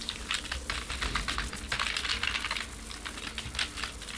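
Typing on a computer keyboard: quick, irregular runs of keystroke clicks.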